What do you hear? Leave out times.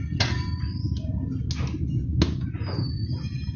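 A few light clicks of a metal spoon against an aluminium cooking pot as it is lifted out of the coconut-milk broth, over a faint steady low rumble.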